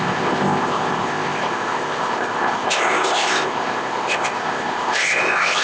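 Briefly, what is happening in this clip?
A belt-driven wood jointer-planer runs steadily with a whine. It is broken by about a dozen harsh bursts of cutting as a board is pushed across the spinning cutterhead, shaving the wood.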